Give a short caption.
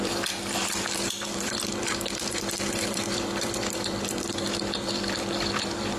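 Close-miked chewing and wet mouth sounds from eating spicy marinated shellfish: quick small clicks and smacks throughout.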